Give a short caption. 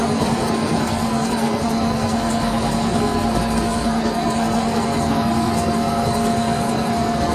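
ALDOOSANLE CNC lathe turning a bar with coolant spraying: a steady machine hum under the hiss of the coolant spray.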